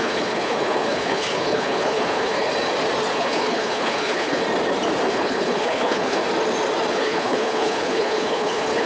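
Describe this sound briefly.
Freight train of tank cars and covered hoppers rolling past steadily, its wheels clattering on the rails, with a faint high-pitched wheel squeal over the rumble.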